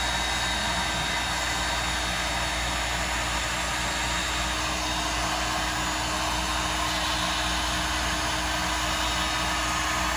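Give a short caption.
Heat gun running on its high setting: a steady blowing whir with a low motor hum.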